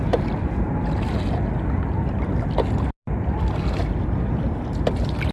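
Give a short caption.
Steady low rumble of a boat under way, with wind on the microphone.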